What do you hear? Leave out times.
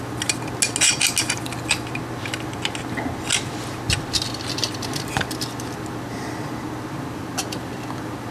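Knipex Cobra water pump pliers being handled.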